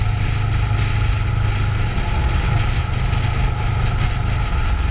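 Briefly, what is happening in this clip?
Kawasaki Ninja 650's parallel-twin engine running under way on a test ride, with road and wind noise.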